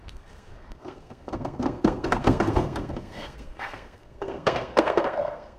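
A run of quick knocks and thuds, thickest about two seconds in, with a louder clatter about five seconds in.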